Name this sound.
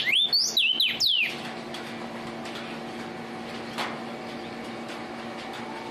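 cardinal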